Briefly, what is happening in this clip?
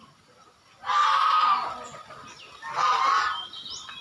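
Farmyard fowl calling.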